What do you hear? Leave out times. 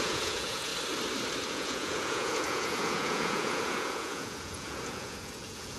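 Crushed stone pouring and sliding out of a tipper truck's raised steel body: a steady rushing hiss over the truck's diesel engine running.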